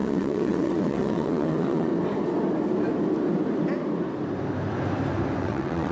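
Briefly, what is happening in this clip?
Trams passing close by on street rails.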